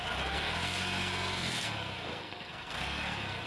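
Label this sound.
backhoe loader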